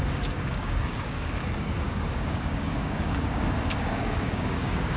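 Steady low rumble of motorway traffic, with a few faint clicks.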